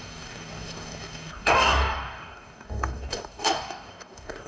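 Metal clutch release parts clinking against a manual transmission's bellhousing as they are handled: one loud ringing clank about one and a half seconds in, then several lighter clinks.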